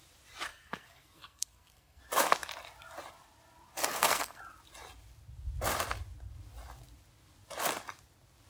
footsteps on gravel